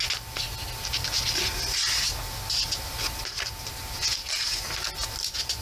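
Paper pages of a thick coloring book rustling and scraping under the hands as they are handled and turned, in several short bursts.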